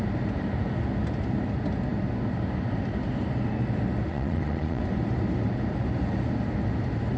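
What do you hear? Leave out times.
Steady running noise inside an E6-series Komachi shinkansen carriage at high speed: a constant low rumble of wheels, track and rushing air, with a faint steady high whine above it.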